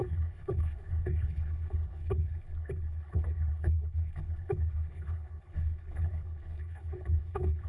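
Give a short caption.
Wind rumbling on the microphone, with scattered sharp knocks from a big voyageur canoe and its crew on the water.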